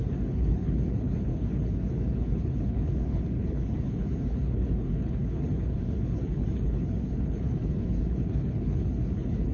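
Steady low rumble inside the cabin of an Airbus A320neo in flight: engine and airflow noise, even in level throughout.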